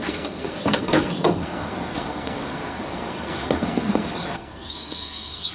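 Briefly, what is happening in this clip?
Irregular clicks, knocks and footfalls of someone moving through a narrowboat cabin carrying a guitar and its case, over a low hiss.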